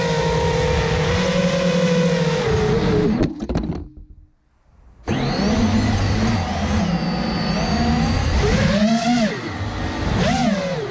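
Brushless motors and propellers of a 5-inch FPV freestyle quadcopter (2207 2522 kv motors, Dal 5046 props) whining under throttle. The sound cuts out about three and a half seconds in and comes back over a second later, then dips and rises in pitch several times with quick throttle changes near the end.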